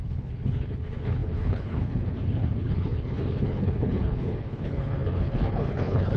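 Heritage diesel locomotive engine rumbling, growing steadily louder as the train approaches.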